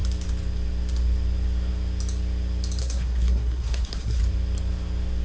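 Typing on a computer keyboard: short, irregular bursts of keystrokes with pauses between them, over a steady low hum.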